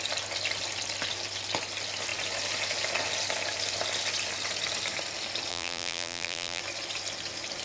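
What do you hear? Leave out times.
Cornflour-coated garfish fillets shallow-frying in hot olive oil in a stainless steel frying pan: a steady sizzle with fine crackling as the coating crisps, and a few light taps.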